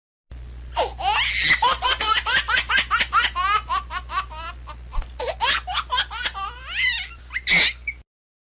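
High-pitched laughter, a long run of rapid laughs over a steady low hum. It starts just under half a second in and stops about seven and a half seconds in.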